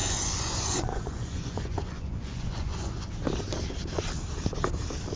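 Aerosol brake cleaner sprayed onto a new brake rotor, a steady hiss that cuts off sharply about half a second in. Then faint rubbing with a few light clicks as a rag wipes the rotor clean.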